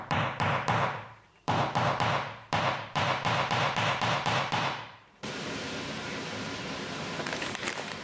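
Hammer tapping small nails into a board through a paper template: two quick runs of light, ringing blows, about twenty in all. About five seconds in, the tapping stops abruptly and a steady hiss takes over.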